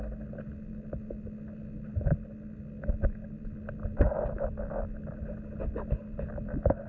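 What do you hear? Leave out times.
Muffled rushing and rumbling of river current heard underwater through a submerged GoPro's housing, dotted with many small clicks and knocks.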